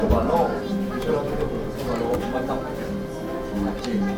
varanasi: internet cafe - at the mona lisa cafe
a recording of the mona lisa cafe on the bengali tola - varanasi, march 2008
uttar pradesh, india